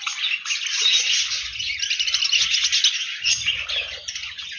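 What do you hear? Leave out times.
A flock of budgerigars chattering and chirping, many birds at once, without a break. Irregular low bumps are mixed in.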